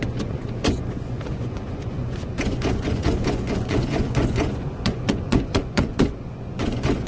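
A 2007 Chevrolet Trailblazer's plastic center console lid and its latch being worked by hand: a single click, then a quick run of sharp plastic clicks and knocks as the closed lid is pressed and rattled to test that the repaired latch holds.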